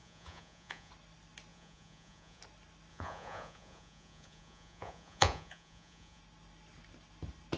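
Plastic spoon stirring grated purple yam in milk in a nonstick pan: soft swishes and scattered light clicks and knocks of the spoon against the pan, with one sharper knock about five and a half seconds in and a few more near the end.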